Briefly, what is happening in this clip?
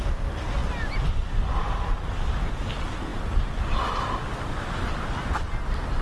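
Wind buffeting the camera microphone, a steady loud low rumble.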